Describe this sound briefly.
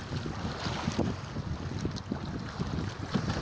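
Wind buffeting the microphone as a rough, fluctuating rumble on an open fishing boat, with scattered knocks, rubbing and clicks from hands hauling a handline and handling a freshly caught cutlassfish.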